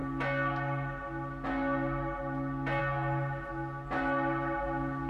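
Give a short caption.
Several bronze church bells of a five-bell peal (strike tones D♭, E♭, G♭, A♭ and B♭) ringing together, with their low hum notes sounding on under the strikes.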